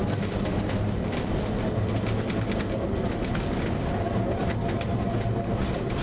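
Manx Electric Railway tramcar running along the track, heard from on board: a loud, steady rumble of wheels and running gear with scattered sharp clicks. A faint steady whine joins about four seconds in.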